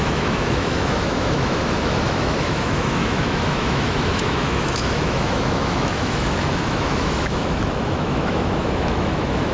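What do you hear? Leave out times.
Steady rushing roar of a gorge stream's water, even and unbroken, with a few faint high ticks on top.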